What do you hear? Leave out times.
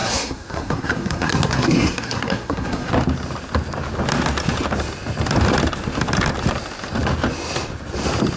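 Handling noise as network cables are worked by hand behind a game console and TV stand: irregular rustling, with scattered light clicks and knocks.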